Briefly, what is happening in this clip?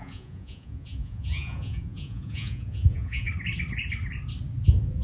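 Birds chirping outdoors.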